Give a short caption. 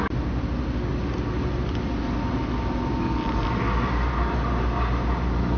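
A motor vehicle's engine running close by on the street.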